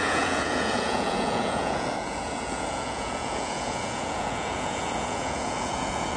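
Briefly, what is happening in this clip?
A Freewing Yak-130 RC jet model's engine running at high power through its takeoff roll: a loud, rushing blast with a high whine.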